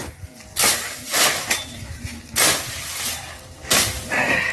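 Machete chopping at something on the ground: three hard blows roughly a second and a half apart, with lighter strokes after the first.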